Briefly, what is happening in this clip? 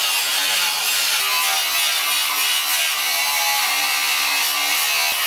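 Angle grinder with a flap disc grinding steadily along the hemmed edge of a Ford Model A's steel door skin, to break through the hem and free the skin.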